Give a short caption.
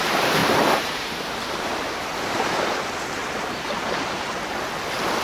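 Ocean surf washing on a beach.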